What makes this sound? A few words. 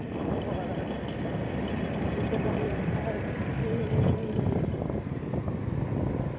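motorcycle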